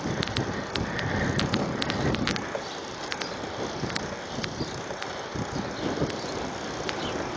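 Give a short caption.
Mountain bike rolling along an asphalt road: steady road and wind noise with frequent irregular sharp clicks and rattles from the bike.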